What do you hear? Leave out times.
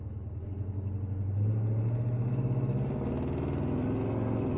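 Old farm truck's engine and drivetrain heard from inside the cab while driving.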